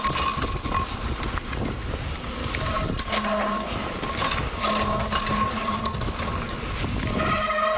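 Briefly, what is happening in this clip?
Mountain bike riding fast down a rough dirt forest trail: a continuous rumble and rattle of the bike over the ground with wind buffeting the GoPro microphone. A steady high whine runs through it, with lower tones joining it now and then.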